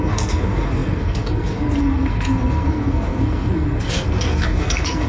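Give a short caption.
Chopsticks clicking and scraping against ceramic rice bowls and plates during a meal, in scattered light taps.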